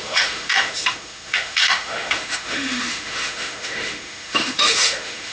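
Metal clutch plates, the waved cushion plate on a stack of steel plates, clinking against each other and the aluminium transmission case as they are set into the 6R80 transmission's low/reverse clutch pack. A run of sharp metallic clinks, several in the first half and a pair near the end.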